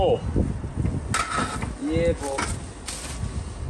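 Short snatches of indistinct speech, with a sharp knock about one and a half seconds in and a brief rustle near three seconds.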